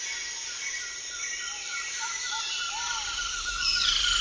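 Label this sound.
birds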